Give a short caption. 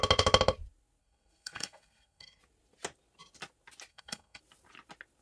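Kitchen utensils being handled: a wooden spoon knocking in a ceramic mixing bowl and a metal mesh sieve set down on it, with scattered light clicks.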